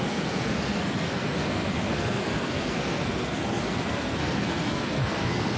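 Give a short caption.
Steady rush of fast-flowing, turbulent river water.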